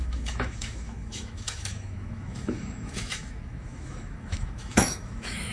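A white cockatoo moving about on the edge of an open drawer: scattered light taps and clicks, with one sharper knock about four and a half seconds in.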